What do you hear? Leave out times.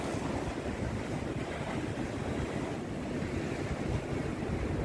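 Rough sea surf breaking and washing over concrete breakwater blocks. It is a steady wash with several louder crashes of waves.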